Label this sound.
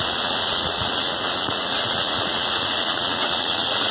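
cattle hooves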